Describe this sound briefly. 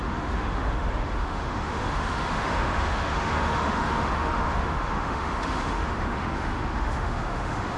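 Steady city traffic noise heard from the bridge walkway: a continuous deep rumble of vehicles, with no breaks.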